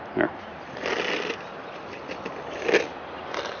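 Soft rustling and crackling, in a few short bursts about a second in and again near three seconds, from hands and a jacket sleeve close by as bean seeds are passed over and pressed into holes in the soil.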